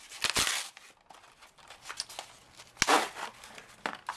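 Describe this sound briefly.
Cardboard mailer being torn open by hand: a series of irregular rips and crinkles.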